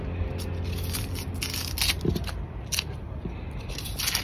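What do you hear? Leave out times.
Small kitchen knife scraping and tearing the dry, papery skin off an onion in short crackly strokes, a few at a time, over a low steady hum.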